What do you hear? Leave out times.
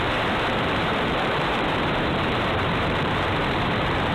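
Loud, steady hiss with no distinct tone or rhythm, heard on the onboard audio of a flying RC FPV model aircraft.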